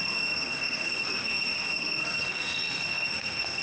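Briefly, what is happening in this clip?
Steady chorus of insects singing, a constant shrill high-pitched tone that does not let up, with a few faint clicks over it.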